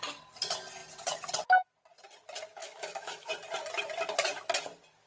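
Wire whisk beating eggs in a stainless steel bowl, its wires clicking rapidly against the metal. There is a short break about two seconds in, and the whisking stops near the end.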